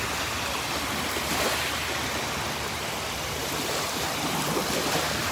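Steady wash of small surf breaking and running up a sandy beach.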